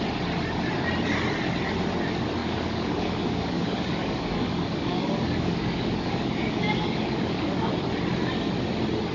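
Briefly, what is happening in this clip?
Steady low hum of a large hall with distant, indistinct voices of people talking around the ring now and then.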